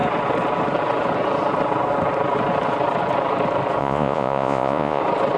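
Helicopter rotor and engine running steadily and loudly, with a fine rapid pulsing under a whining hum.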